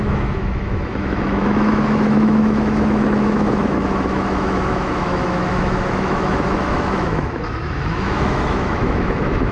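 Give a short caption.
Cat D5K crawler dozer's diesel engine working under load while pushing dirt. It runs steadily.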